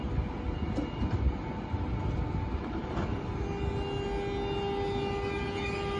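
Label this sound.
train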